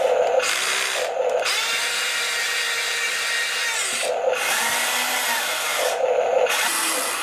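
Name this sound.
RC excavator motor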